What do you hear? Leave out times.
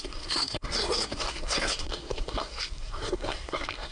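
Close-miked eating sounds.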